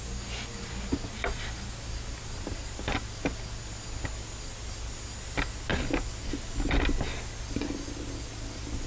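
Scattered light clicks and small knocks from handling at a fly-tying bench, irregular and a little busier in the second half, over a steady low hum.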